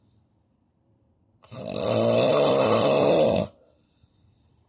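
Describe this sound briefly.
A sleeping man snoring severely through his open mouth.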